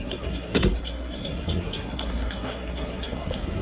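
A songbird singing a fast series of short, repeated chirps, over the low steady running of a vehicle rolling slowly along a dirt road. A single sharp knock sounds about three-quarters of a second in.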